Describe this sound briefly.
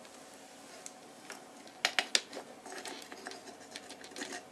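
Irregular light clicks, taps and scratches of a soldering iron and wire leads being worked against an LED chip inside a metal floodlight housing.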